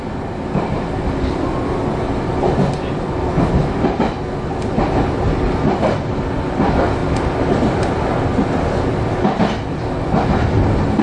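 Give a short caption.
Meitetsu electric commuter train running along the track.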